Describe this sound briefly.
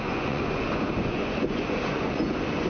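East Midlands Trains HST with VP185-engined Class 43 power cars under way, heard from an open coach window: a steady rush of wind and running noise with a high whine, and sharp clicks of the wheels over rail joints.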